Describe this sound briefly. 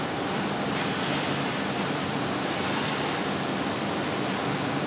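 Steady, fairly loud rushing noise with a faint low hum under it, and a few faint clicks.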